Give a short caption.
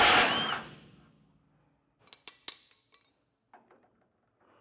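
Cordless Milwaukee Fuel impact wrench hammering on rusty trailer leaf-spring shackle bolts to break them loose.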